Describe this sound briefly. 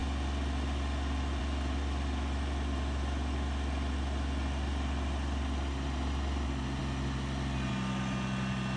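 Kubota BX23S compact tractor's three-cylinder diesel engine running as the tractor works in mud.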